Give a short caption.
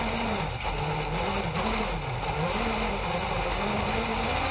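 Dirt-track race car engine heard from inside the cockpit, revving up and falling back again and again as the driver accelerates and lifts through the corners, with sharp drops in pitch at gear changes.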